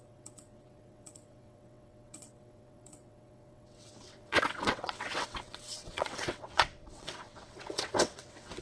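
Typing on a computer keyboard: a few faint scattered clicks, then a quick run of keystrokes starting about four and a half seconds in.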